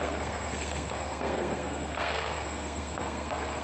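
Fireworks going off, with a brief hissing burst about two seconds in and faint crackles over a steady low hum.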